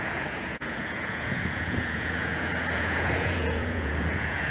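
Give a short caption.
Wind rushing over the microphone, over a steady low rumble of distant vehicles.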